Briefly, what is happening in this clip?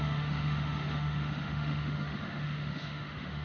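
Pakistan Railways passenger coaches rolling past on the rails in a steady clatter and rumble.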